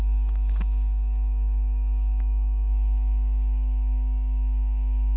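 Loud, steady low electrical hum, like mains hum on the recording, with a few faint steady tones above it and a couple of faint clicks about half a second in.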